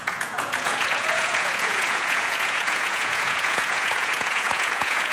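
Studio audience applauding steadily, a dense patter of many hands clapping that starts right at the beginning.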